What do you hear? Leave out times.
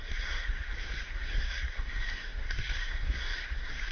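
Someone wading through shallow seawater, a short splash with each step in a steady walking rhythm, over a steady low rumble.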